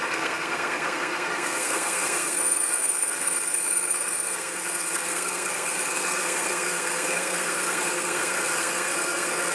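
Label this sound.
milling machine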